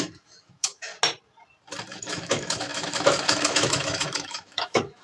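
Domestic straight-stitch sewing machine stitching through fabric. A few separate clicks come first, then the machine runs for about three seconds with a rapid needle clatter, stops, and two more clicks follow.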